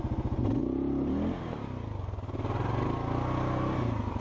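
Dual-sport motorcycle engine revving in bursts at low speed, on a slippery snow-covered trail. Its pitch rises and falls back about half a second in, then rises again for a longer stretch from about two and a half seconds.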